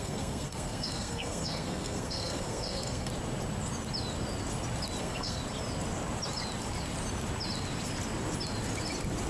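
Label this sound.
bird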